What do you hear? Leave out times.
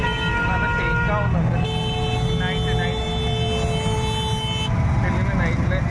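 Ride in an auto-rickshaw through traffic: steady engine and road rumble.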